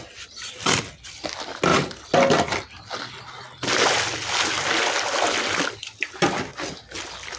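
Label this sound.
shovel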